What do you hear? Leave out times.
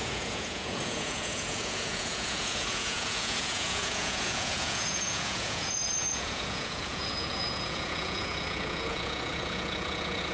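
Articulated city bus engines and passing road traffic on a wet street.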